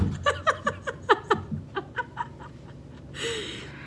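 A woman laughing in a quick run of short giggles for about two seconds, then a brief breathy sound.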